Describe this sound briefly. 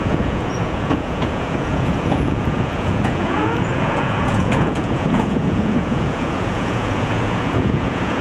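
Steady road traffic noise heard from a tram.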